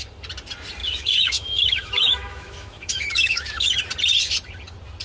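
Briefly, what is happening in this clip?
Budgerigars chirping and chattering almost without pause.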